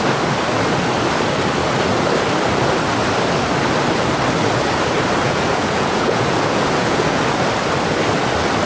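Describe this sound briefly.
Water pouring down at a rapid rate underground, a steady unbroken rush of falling water.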